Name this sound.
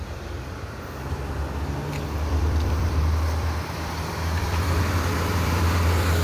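traffic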